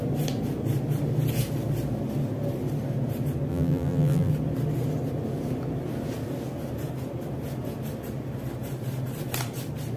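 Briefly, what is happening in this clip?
Wax crayon scratching and rubbing on paper as a child colors a picture, with a few light ticks of the crayon against the page, over a steady low hum.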